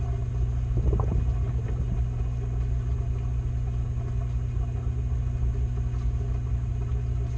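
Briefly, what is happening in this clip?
Washing machine drum turning with clothes inside, heard from within the drum.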